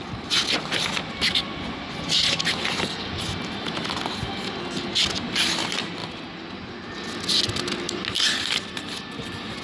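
Pages of a paperback book being turned and handled: crisp paper rustles and flicks at irregular moments, over a faint television playing in the background.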